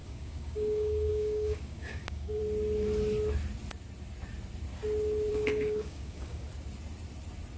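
Outgoing phone call ringing through a phone's loudspeaker: a steady low ringback tone about a second long, heard three times, with a few sharp clicks in between. The call goes unanswered.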